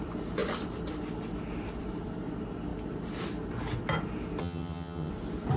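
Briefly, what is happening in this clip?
Slotted spatula knocking and scraping in a nonstick skillet as walnuts are stirred.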